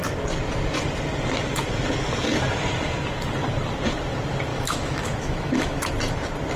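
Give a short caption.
Close-up chewing and crunching of crispy fried chicken skin in the mouth, with irregular crisp crunches.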